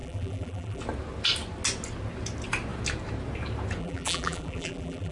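Close wet mouth sounds of people eating soupy food with their fingers: scattered lip smacks, chewing and finger-sucking clicks, the sharpest pair a little under one and a half seconds in.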